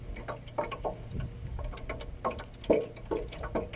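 Spinning reel being cranked to bring in a hooked trout: light, irregular ticks and knocks, a few every second, over a steady low hum.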